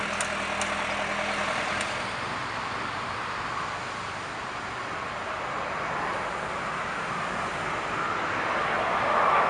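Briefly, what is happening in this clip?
Jet engines of a British Airways Boeing 767 on landing approach.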